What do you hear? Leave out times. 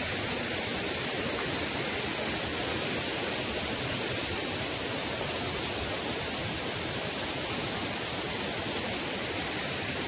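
Steady rush of a waterfall and river: an even, unchanging wash of falling water.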